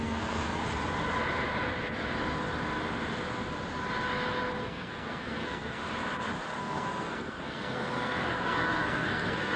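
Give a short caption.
Large wave-piercing catamaran ferry passing close by under power: a steady engine drone with a constant high whine, swelling a little as it goes past.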